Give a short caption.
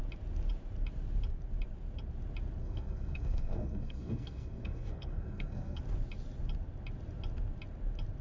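Car cabin noise while driving on a snowy road: a steady low rumble of tyres and engine, with many light, irregular ticks throughout.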